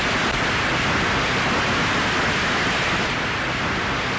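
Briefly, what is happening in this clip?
Porsche race car's engine revving hard from inside the cockpit, its note rising and falling.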